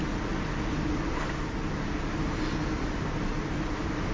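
Steady cabin noise of a Boeing 787-10 taxiing, its Rolls-Royce Trent 1000 engines at idle: an even low rumble with no change in pitch.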